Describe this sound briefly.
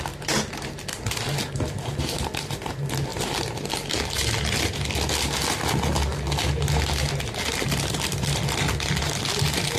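Packaging material crumpled and handled by hand: a dense, continuous crinkle and crackle.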